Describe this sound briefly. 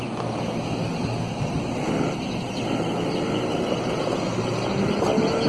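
Small electric go-kart driven by brushless hoverboard hub motors rolling slowly over concrete: a steady rolling noise.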